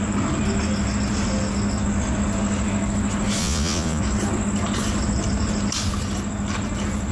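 Noodles being slurped and chewed, with a few wet mouth sounds and one sharp smack, the longest slurp about three seconds in. A steady low hum runs underneath throughout.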